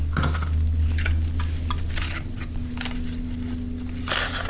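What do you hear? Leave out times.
Hands working paper ribbon and cardstock: rustling, scraping and scattered light clicks as gingham ribbon is pulled off its plastic spool and wrapped around a black cardstock pillow box.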